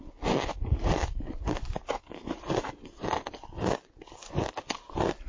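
A mouthful of ice being chewed close to the microphone: crisp, irregular crunches, one or two a second.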